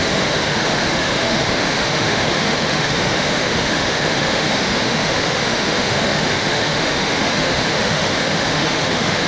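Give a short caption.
Running water rushing steadily as an even hiss, with no breaks or changes.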